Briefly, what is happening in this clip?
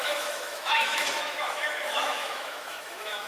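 Players' voices calling out, echoing around a large gymnasium.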